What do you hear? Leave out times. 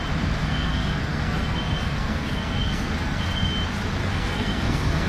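Heavy diesel machinery running steadily.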